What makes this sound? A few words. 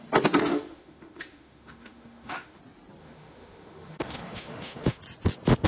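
hammer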